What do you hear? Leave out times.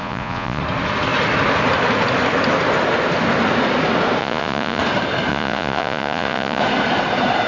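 Steam locomotive hauling a train of passenger coaches passing close by, wheels clattering along the rails.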